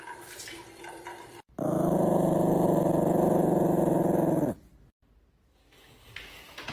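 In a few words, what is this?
dog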